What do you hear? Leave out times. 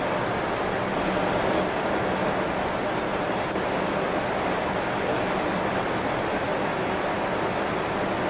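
Heavy rain falling steadily on banana leaves, an even hiss with no separate drops standing out.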